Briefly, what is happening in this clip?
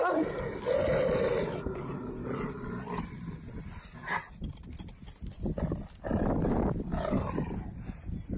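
Two Kangal shepherd dogs growling and barking at each other in rough play.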